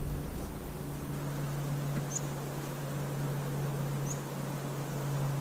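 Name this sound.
bird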